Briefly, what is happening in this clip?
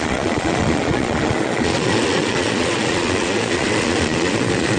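Black Sea surf: waves breaking and washing up a sandy beach in a steady rush.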